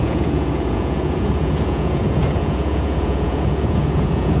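Steady road noise of a car driving along, heard from inside the cabin: a low, even rumble of engine and tyres.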